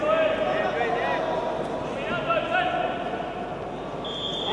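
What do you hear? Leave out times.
Voices in a sports hall, calling and talking over one another, with short high referee-whistle blasts.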